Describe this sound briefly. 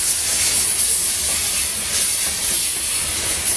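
Covered hopper cars of a grain train rolling past close by: steady noise of steel wheels on the rails, with repeated clicks as the wheels pass over the track.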